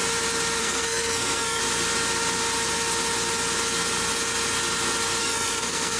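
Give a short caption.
Steady rushing machine noise with a constant whine, from a dust extractor and a wood lathe running while a turned wooden bowl is hand-sanded with 320-grit paper.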